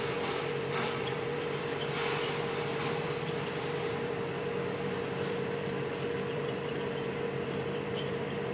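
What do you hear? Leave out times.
Machinery running steadily.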